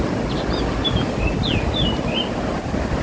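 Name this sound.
wind noise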